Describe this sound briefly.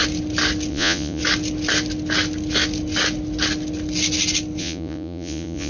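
Salt and pepper being dispensed over raw asparagus and green beans.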